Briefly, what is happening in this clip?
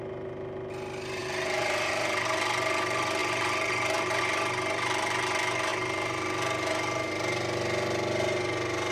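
Central Machinery 16-inch scroll saw running at full speed with a steady motor and blade hum.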